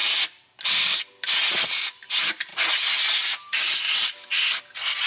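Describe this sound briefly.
Long-reach compressed-air gun hissing into the lifter valley of a GM 3800 V6.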